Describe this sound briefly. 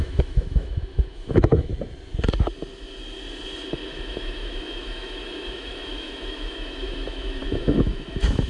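Compressed-air paint spray gun hissing, the hiss cutting out briefly a few times as the trigger is let go, over a steady machine hum.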